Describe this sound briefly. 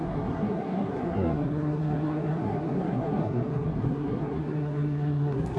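Audi A4 B9 Allroad with a Revo Stage 2 tune, catless downpipe, Vibrant bottle-style resonator and Street Power muffler, heard from inside the cabin at highway speed.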